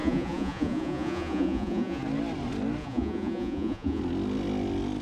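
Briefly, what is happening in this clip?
Dirt bike engine revving up and down as the throttle is worked along a trail.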